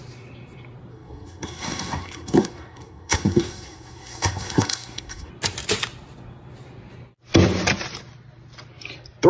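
Banded stacks of paper money being dropped and piled onto a tabletop: a run of soft thumps with paper rustle starting about one and a half seconds in, then one sharp, louder thump near the end. A faint steady hum lies underneath.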